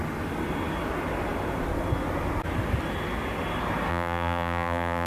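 Grob G109 motor glider's engine running steadily at low power as it taxis, heard from a distance.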